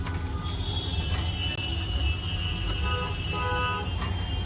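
Steady low rumble of street traffic, with a vehicle horn giving two short toots a little past the middle.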